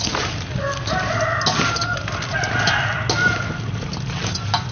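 A rooster crows once, a long call starting about half a second in and lasting nearly three seconds, over the rustle and wet clicking of hands tossing fish fins with chili in a steel bowl.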